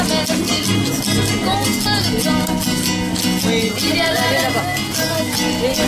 Ploubazlanec public market
2 young girls singing il y a, by Vanessa Paradis.
Ploubazlanec, France, 1 July 2010